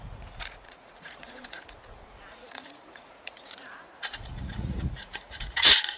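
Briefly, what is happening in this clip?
Metal clicks, clinks and scrapes from a small-engine recoil starter being handled and taken apart, its pulley coming out of the pressed-steel housing.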